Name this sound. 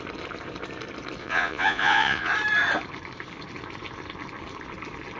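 rooster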